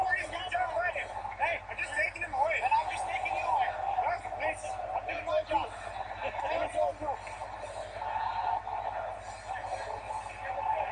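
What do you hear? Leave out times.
Voices in an ice hockey arena: many people shouting and talking over one another during a scuffle at the boards.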